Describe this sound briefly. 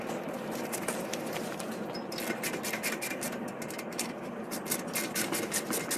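Socket ratchet clicking in quick runs as bolts are wound down into an aluminium engine crankcase cover, over a steady background hiss.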